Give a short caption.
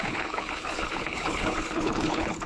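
Bicycle coasting, its rear freewheel hub ticking in a fast, steady buzz, with the bike rattling over rough ground.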